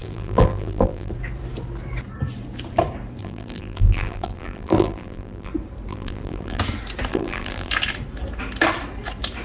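Handling sounds: a few sharp knocks and taps of objects against hard surfaces, then, from about six and a half seconds in, the plastic wrapping on a roll of peel-and-stick shelf liner crinkling as it is handled.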